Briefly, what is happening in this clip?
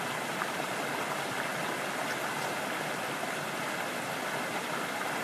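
Forest stream rushing, a steady unbroken water noise without distinct splashes.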